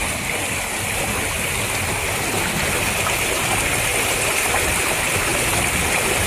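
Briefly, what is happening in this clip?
Rocky jungle river flowing steadily over boulders: a constant rushing of water.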